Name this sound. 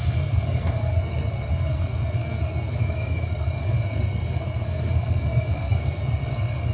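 furnace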